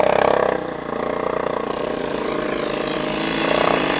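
ATV engine running steadily, loudest in the first moment, with its pitch climbing a little near the end as it revs up.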